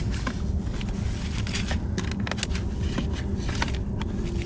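Small clicks and rustles of wires and clips being handled and fastened at a car battery's terminals, with a sharper click near the end, over a steady low hum.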